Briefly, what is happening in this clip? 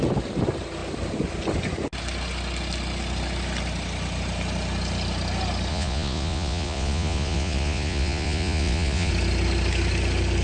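Forklift engine running steadily while it moves a bundle of steel beams.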